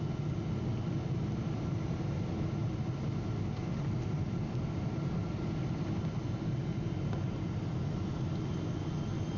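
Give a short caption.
Steady cabin noise inside a Boeing 777-200ER on its approach: engine and airflow rumble heard from a window seat beside the engine.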